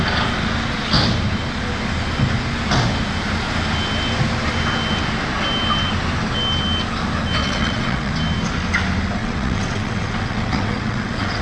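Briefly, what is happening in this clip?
Heavy diesel machinery working.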